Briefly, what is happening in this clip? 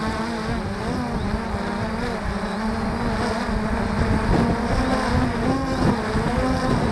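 Quadcopter drone's electric motors and propellers whining as heard from its onboard camera.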